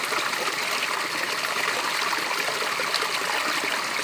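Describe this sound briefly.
Water pouring down a cascade: a steady, even rush of falling and running water with no breaks or changes.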